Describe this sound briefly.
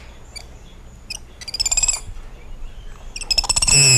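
Spider monkeys calling.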